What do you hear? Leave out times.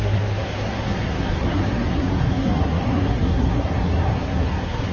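A road vehicle on the move: its engine runs with a steady low hum over continuous road noise, easing off briefly a few times.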